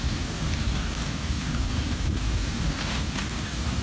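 Low, uneven wind rumble on the microphone at a lakeside dock, with a few faint ticks.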